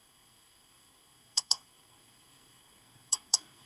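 Computer mouse clicks, two pairs of quick clicks about two seconds apart, with near silence between them.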